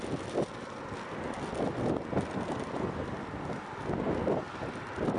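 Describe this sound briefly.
Wind buffeting the microphone of a bicycle-mounted camera while riding alongside car traffic.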